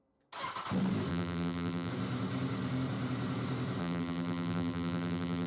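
A 2016 BMW S1000R's inline-four engine is cranked and catches about half a second in, then idles steadily. It is being started after an oil and filter change to circulate the new oil before the level check.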